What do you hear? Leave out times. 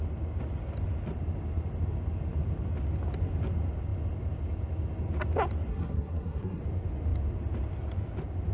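Car driving slowly along a snow-covered road, heard from inside the cabin: a steady low rumble of engine and tyres, with a few faint short ticks.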